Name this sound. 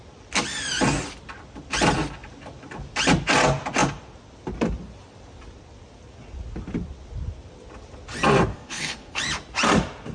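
power tool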